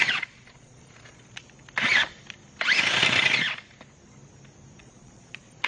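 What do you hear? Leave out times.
Makita cordless earth auger boring into packed dirt.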